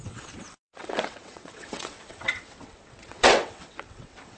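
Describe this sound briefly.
Axe blows striking a black locust round on a chopping block.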